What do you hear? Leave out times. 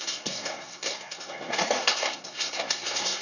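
A dog pawing and biting at a crinkly silver cat toy, making a rapid, irregular crackling rustle.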